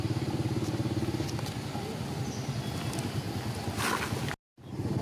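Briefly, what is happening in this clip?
A steady low hum of an idling engine runs throughout.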